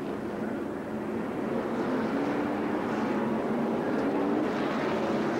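NASCAR Truck Series race trucks' V8 engines running at low speed under caution, growing louder as they come by, with a slowly rising engine note.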